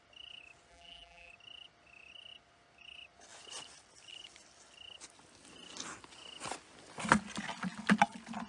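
A night insect chirping in short, even pulses about twice a second, then rustling and wet handling noises as a hand digs an eel out of a muddy hole, growing louder, with sharp knocks near the end.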